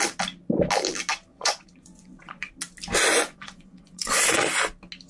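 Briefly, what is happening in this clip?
Cold naengmyeon broth being slurped and gulped straight from a stainless steel bowl.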